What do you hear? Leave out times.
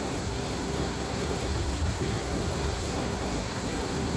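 Artificial waterfall pouring into a shallow urban stream: a steady, even rush of falling water that does not change.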